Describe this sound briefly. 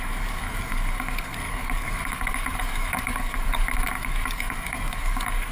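GoPro camera mount rattling steadily as the mountain bike runs down a gravel path, with a few harder knocks over bumps.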